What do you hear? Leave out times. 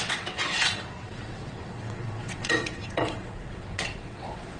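A serving spatula clinking and scraping against a ceramic plate as noodles and crab are heaped onto it: a dozen or so irregular knocks and clinks, a few ringing briefly, over a low steady hum.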